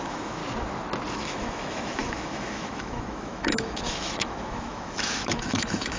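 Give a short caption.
Willcox & Gibbs hand-cranked chain-stitch sewing machine stitching fabric.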